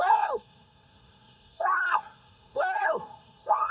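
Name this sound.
bird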